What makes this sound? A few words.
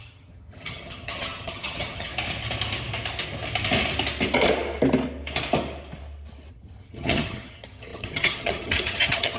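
hand tools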